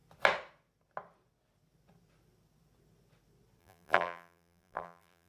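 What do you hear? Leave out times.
Kitchen knife slicing a cucumber on a wooden chopping board: six separate knocks of the blade meeting the board at an uneven pace, two of them much louder than the rest.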